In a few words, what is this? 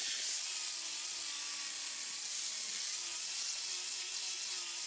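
angle grinder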